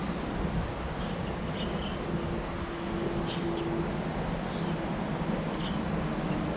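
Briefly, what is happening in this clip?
Steady rumble of traffic on a highway viaduct overhead, with scattered short, high bird chirps.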